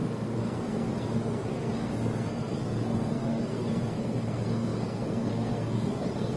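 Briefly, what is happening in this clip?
A JR Central 373 series electric train stands at the platform with a steady low electrical hum.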